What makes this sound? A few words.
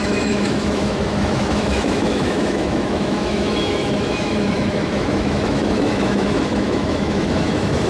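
freight train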